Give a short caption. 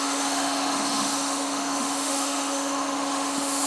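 Pressure washer running with its spray gun and foam cannon shooting soap foam, a steady motor hum under a continuous spraying hiss, the cannon's soap dial turned to maximum.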